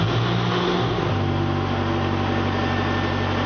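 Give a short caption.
Double-shaft shredder with twin 30 kW electric motors running steadily while it shreds a bale of cardboard, giving a continuous mechanical drone with a steady hum.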